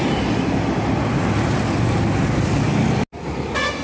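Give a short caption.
Busy road traffic: passing vehicles' engines and tyres as a steady rumble.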